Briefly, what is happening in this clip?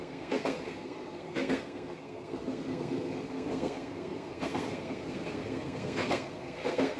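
Passenger train coaches running at about 55 km/h, heard from the rear of the last coach: a steady rumble of wheels on rail.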